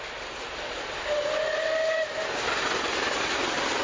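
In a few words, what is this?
steam locomotive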